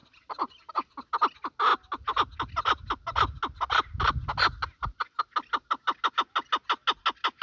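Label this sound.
chukar partridge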